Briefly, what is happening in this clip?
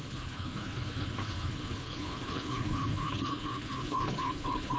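Glider's audio variometer tone over steady airflow noise in the cockpit.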